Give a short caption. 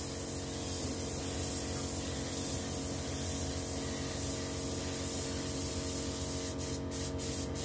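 Steady hiss of a gravity-feed compressed-air spray gun spraying paint.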